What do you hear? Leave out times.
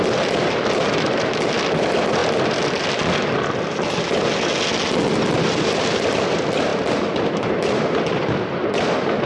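Many fireworks and firecrackers going off at once across a city: a continuous crackling din.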